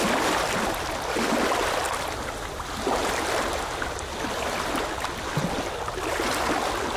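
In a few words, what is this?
waves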